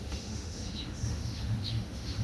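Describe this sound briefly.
Small birds chirping busily, a quick run of short high falling notes, over a steady low rumble.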